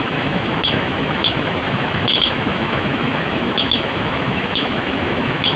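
Geiger counter of a DP-2 radiation detector clicking faintly and at random, about nine clicks, some in quick pairs. Each click is a detected particle from the very slightly radioactive uranium glass held against it.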